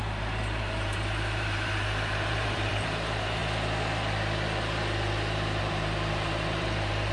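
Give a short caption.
Bobcat T250 compact track loader's diesel engine running steadily while the loader works asphalt millings. It is a continuous deep drone with a faint high whine above it.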